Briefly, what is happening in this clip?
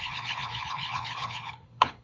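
Metal spoon stirring a thick yogurt, egg white and lemon mixture in a bowl, scraping against the bowl in a fast, continuous rhythm.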